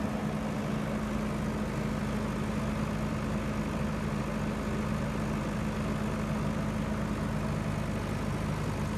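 Caterpillar E110B excavator's diesel engine running steadily, an even low hum with no change in speed.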